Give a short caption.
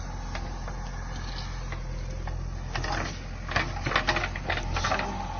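JCB 3DX backhoe loader's diesel engine running steadily as the rear bucket digs soil.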